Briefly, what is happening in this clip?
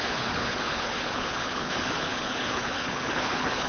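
Onboard sound of a Bixler 2 model plane in cruise: the Turnigy D2826-10 1400kv brushless motor and 8x5 propeller giving a steady hum at constant throttle, under heavy wind rush on the onboard camera's microphone.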